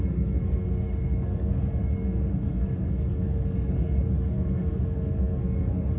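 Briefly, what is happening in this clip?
Cabin noise of an Embraer E195 climbing out after takeoff: a steady, loud low rumble of airflow and its GE CF34-10E turbofan engines, with steady engine hums above it.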